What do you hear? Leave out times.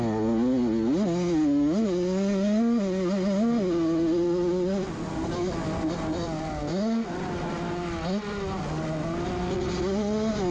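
Honda CR85 two-stroke motocross engine revving hard and dropping off again and again as the rider accelerates, shifts and rolls off through the track's turns.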